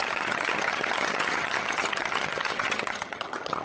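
Audience applauding, many hands clapping together; the clapping thins out and dies away near the end.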